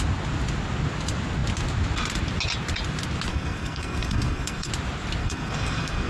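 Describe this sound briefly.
Small metal clicks and clinks as a folding backpacking burner is opened and screwed onto a gas canister, with scattered crackles from a wood-stove fire. A low, steady rumble runs underneath.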